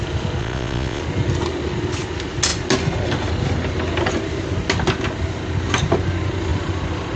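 Small rechargeable folding table fan running with a steady hum, with several sharp clicks between about two and a half and five and a half seconds in.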